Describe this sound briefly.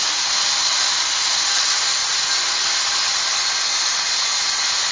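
A band sawmill running with a steady, loud hiss of the blade.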